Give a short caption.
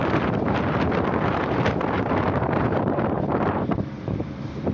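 Wind rushing over the microphone of a phone held in a moving vehicle, mixed with road and engine noise as a loud, steady rush.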